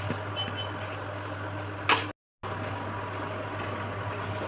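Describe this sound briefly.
A pot of vegetable pulao simmering on a cooktop under a steady low hum.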